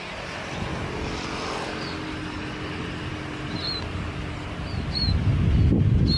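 Airbus A320 jet engines running steadily at taxi power, with short bird chirps over it. About five seconds in, a motorcycle passes close, its engine rumble swelling to the loudest sound near the end.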